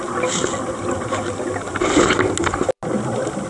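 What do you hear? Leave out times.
Underwater sound of a scuba diver's regulator.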